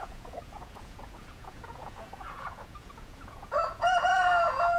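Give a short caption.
A flock of chickens clucking off and on.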